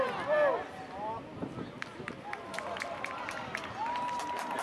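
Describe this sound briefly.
Voices shouting across an outdoor rugby pitch.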